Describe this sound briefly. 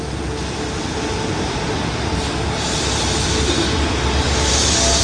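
State Railway of Thailand diesel railcar train pulling in along the platform, its engines and wheels rumbling and growing louder as the cars pass.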